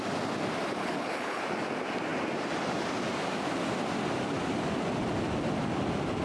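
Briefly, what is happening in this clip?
Ocean surf breaking and washing up the beach in a steady, continuous rush.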